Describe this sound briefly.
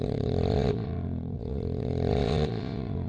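Trail motorcycle engines revving up and down again and again as the bikes fight for grip in deep mud ruts.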